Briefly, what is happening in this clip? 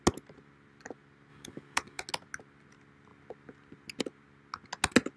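Typing on a computer keyboard: irregular runs of quick key clicks separated by short pauses.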